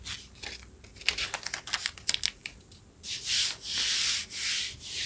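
Masking tape being pulled off the roll and torn into strips: a few light ticks, then several short ripping pulls of tape in the second half.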